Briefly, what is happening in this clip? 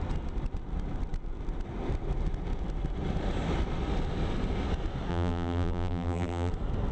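McLaren 12C's twin-turbocharged 3.8-litre V8 heard from inside the cabin at racing speed. The engine note rises and falls with the revs over heavy road and wind rumble.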